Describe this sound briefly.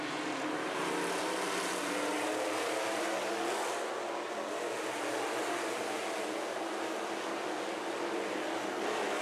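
A pack of IMCA Northern SportMod dirt-track race cars running laps together, their engines revving up and easing off in turns as they circle the oval and pass close by.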